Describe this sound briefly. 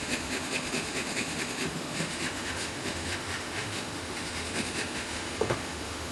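Soft graphite pencil shading on paper.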